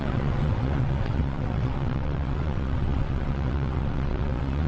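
Steady low rumble of a ferry's engines under way, heard on deck, with wind on the microphone.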